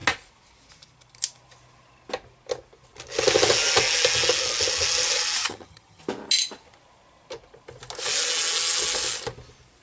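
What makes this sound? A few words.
electric screwdriver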